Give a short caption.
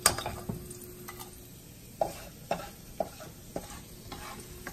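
A spatula scraping and knocking against frying pans as fried okra is scooped from one pan into another, over a faint sizzle of oil. The scrapes and knocks come one by one.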